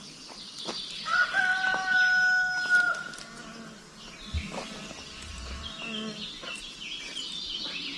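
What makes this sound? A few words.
rooster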